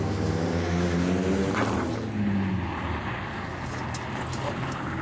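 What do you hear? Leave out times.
Small hatchback rally car's engine being driven hard on a loose, snowy course, revving up and dropping back again and again as the driver accelerates, lifts and shifts through the corners.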